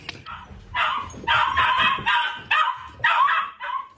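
A dog barking and yipping in a quick run of short, high-pitched calls, about two a second.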